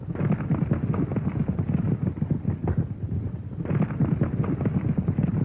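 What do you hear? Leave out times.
Horse galloping hard.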